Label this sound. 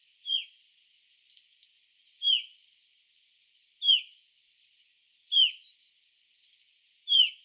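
chaffinch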